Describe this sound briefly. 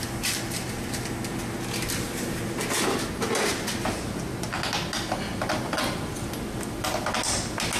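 Screwdriver working the screws of a metal exhaust-fan grille on a sheet-metal machine panel: irregular small metallic clicks, taps and scrapes.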